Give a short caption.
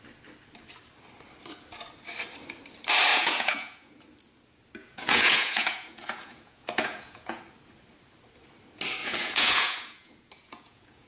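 Hard scrap parts from dismantled TVs being handled and set down.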